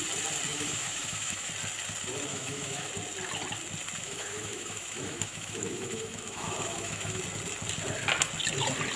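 Onion-tomato purée frying in oil in a kadai, sizzling with small irregular pops and crackles that fade slightly. A few light clatters come near the end.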